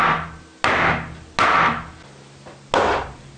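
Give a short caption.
Wooden mallet striking heavy timber over and over, driving a workbench leg's tenon home into the thick bench top.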